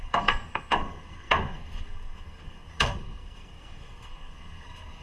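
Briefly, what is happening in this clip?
Irregular knocks and clunks on a stepladder and wooden wall framing as a worker moves about and climbs.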